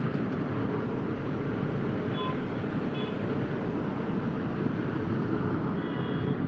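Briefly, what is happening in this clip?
Motorcycle riding along a city road.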